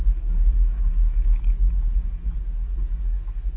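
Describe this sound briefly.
Mitsubishi Pajero Sport driving on a rough forest dirt track: a loud, uneven low rumble of the vehicle, picked up by a camera mounted outside on its door.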